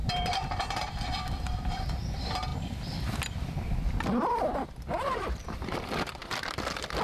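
Low wind rumble on the microphone over a wood campfire, with a few clinks as an iron frying pan is set on the metal grill grate. From about four and a half seconds in come several short calls that rise and fall.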